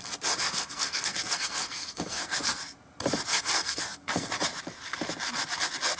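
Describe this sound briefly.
Stiff bristle brush scrubbing oil paint onto canvas in quick, short strokes, with a few brief pauses.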